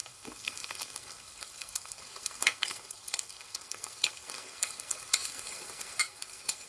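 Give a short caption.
Yogurt-marinated chicken frying in hot oil in a pan: a steady sizzle with many sharp crackles and spatters.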